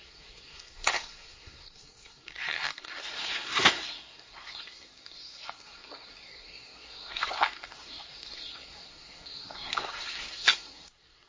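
Water sloshing and splashing in separate bursts every few seconds, the loudest about three and a half seconds in.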